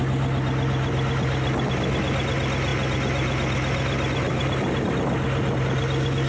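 An '84 7.4 L 454 big-block Chevy V8 idling steadily, heard close to the open engine bay. It is loud and even, with its exhaust cut open ahead of the catalytic converter.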